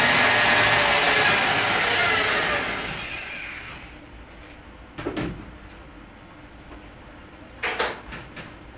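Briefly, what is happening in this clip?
A power tool runs loudly.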